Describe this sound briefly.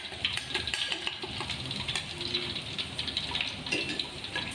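Battered banana pieces deep-frying in hot oil in a wok, sizzling steadily, with wooden and metal spatulas scraping and clicking against the pan as the pieces are turned and lifted out.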